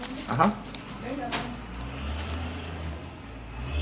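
Clear plastic wrap crinkling and crackling as a small plastic-wrapped toy accessory is handled, with a short rising voice-like sound about half a second in. A low steady hum comes in about halfway.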